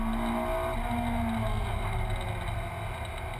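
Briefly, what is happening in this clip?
Ferrari 458 Challenge's V8 racing engine heard from inside the cabin, running hard at speed.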